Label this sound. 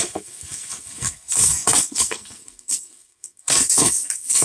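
plastic and cardboard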